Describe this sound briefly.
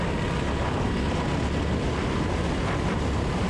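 Go-kart engine running continuously at speed.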